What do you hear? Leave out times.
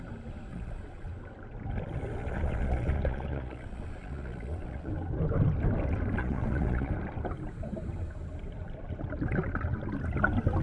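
Scuba divers breathing through their regulators underwater.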